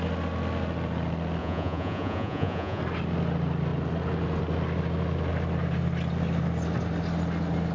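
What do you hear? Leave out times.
Farm tractor engine running steadily with small shifts in pitch as it pulls a weight-transfer sled by chain.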